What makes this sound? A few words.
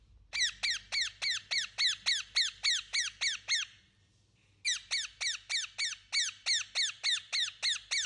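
parakeet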